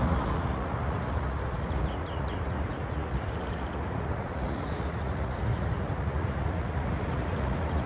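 Outdoor ambience: a steady low background hum with small birds chirping briefly several times. The sound cuts off abruptly near the end.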